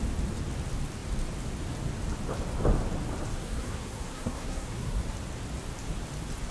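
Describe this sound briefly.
Thunderstorm: steady rain with rolling thunder.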